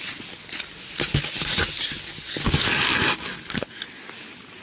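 Camera handling noise as it is set down on a forest floor of dry pine needles and twigs: irregular scraping, rustling and crackling, busiest around the middle, then settling about four seconds in.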